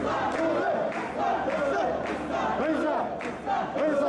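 A group of mikoshi bearers shouting a rhythmic carrying chant together as they shoulder the portable shrine, about two shouts a second, the many male voices overlapping.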